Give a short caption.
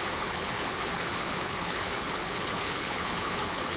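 Steady rain: an even, unbroken hiss at a constant level throughout.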